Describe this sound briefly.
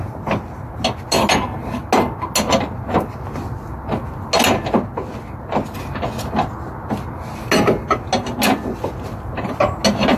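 Hand tools clicking and knocking against metal at an irregular pace, as bolts on a truck's suspension control arms are worked.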